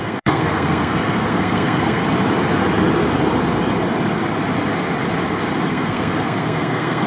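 Steady city street traffic noise, an even rumble and hiss of vehicles, cut off for an instant about half a second in and resuming.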